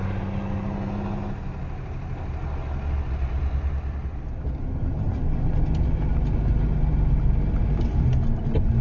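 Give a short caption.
Volkswagen Constellation 19.330 truck's diesel engine running under way, heard inside the cab over road and wind noise.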